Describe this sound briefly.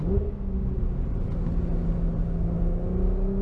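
Nissan GT-R's twin-turbo V6 heard from inside the cabin during spirited driving through tight bends: the engine note climbs under acceleration and drops sharply at gear changes several times, over a constant low road rumble.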